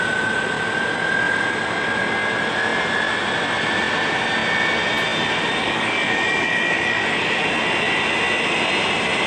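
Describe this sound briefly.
Boeing 747's turbofan engines starting up.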